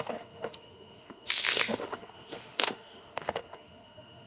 Water falling onde the floor.Free use
nature, work